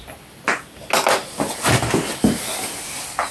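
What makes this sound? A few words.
sharpness tester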